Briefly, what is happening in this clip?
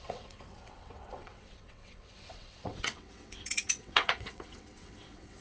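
Gloved hands working masala paste into pieces of raw lamb in a plastic tub: wet squishing and handling of the meat, with scattered sharp knocks as the pieces and bones bump the tub.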